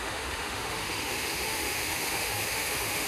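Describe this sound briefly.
Artificial rock waterfalls pouring into a lagoon pool, a steady, even rush of falling water.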